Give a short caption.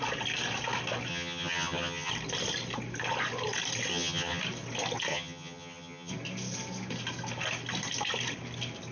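Water splashing and dripping as a face is washed by hand, cupped handfuls of water thrown onto the face to rinse off soap, coming in irregular splashes.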